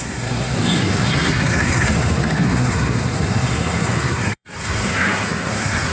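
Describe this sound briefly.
City road traffic: cars, motor scooters and auto-rickshaws passing with a steady engine and tyre noise, and a few short horn toots.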